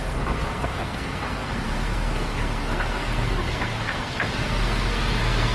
ducks quacking, cars and busses humming by, people voices and footsteps.
recorded with H2n, 2CH, handheld, windscreen